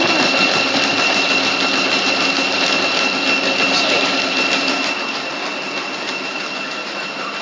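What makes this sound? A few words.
treadmill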